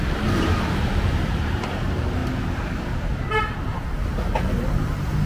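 Street traffic noise over the steady hiss of battered bananas deep-frying in a wok of oil, with a short vehicle horn toot about three and a half seconds in.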